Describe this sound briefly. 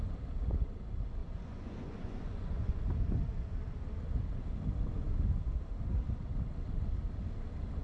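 Subaru Outback driving over a rutted dirt track, heard from a hood-mounted camera: a steady low rumble of the car and its tyres with wind buffeting the microphone, and a few knocks as it rides over bumps.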